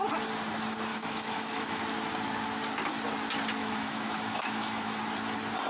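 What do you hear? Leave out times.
Scattered clicks and knocks of a steel plate and tools being handled on a metal-working bench.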